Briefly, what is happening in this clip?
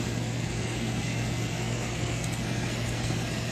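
Air-conditioning unit running with a steady low hum over an even rush of air, during a test run after the blower fan motor's faulty capacitor was replaced.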